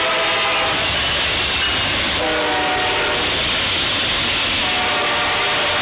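Norfolk Southern diesel locomotives leading an intermodal freight train sound the air horn in three long blasts while passing close by. The horn's pitch drops as the lead units go by, about two seconds in. Under the horn is the loud rumble of the engines and the rolling cars.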